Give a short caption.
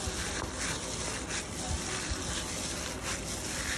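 A plastic-gloved hand kneading raw chicken kebab mince with breadcrumbs in a stainless steel bowl: irregular wet squishing and glove rustling over a steady background hiss.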